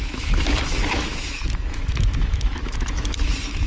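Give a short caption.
Mountain bike riding fast down a rough dirt trail: steady wind and tyre noise with frequent small knocks and rattles from the bike.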